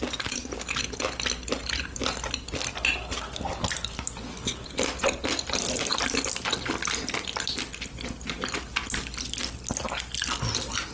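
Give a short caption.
Close-miked wet chewing and mouth sounds of a person eating, a steady run of small smacks and crackles.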